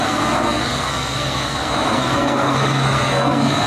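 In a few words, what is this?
jet aircraft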